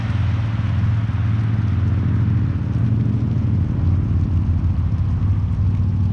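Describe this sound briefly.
Car tyres running through the water on a wet skid pad: a spraying hiss over a steady low hum.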